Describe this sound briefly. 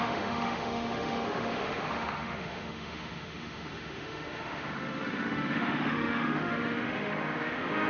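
A DHC-4 Caribou's two Pratt & Whitney R-2000 radial piston engines and propellers droning steadily as the aircraft flies past.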